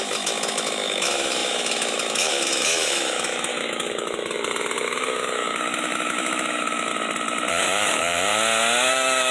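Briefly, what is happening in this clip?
Two-stroke chainsaw on a chainsaw mill ripping a poplar log lengthwise into boards.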